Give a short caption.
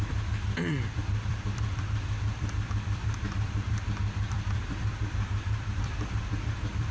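Ford 6.2L SOHC V8 running with a rough, uneven low pulsing from a multiple-cylinder misfire on both banks, which a broken exhaust valve spring turns out to cause.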